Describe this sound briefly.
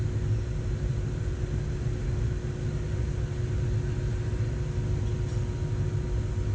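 Steady low rumble with a constant hum, unchanging throughout: background machinery such as a fan or ventilation unit running.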